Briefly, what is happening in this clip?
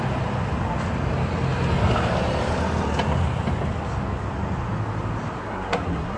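Road traffic on a city street: cars pass one after another, each swelling and fading, over a steady low engine hum.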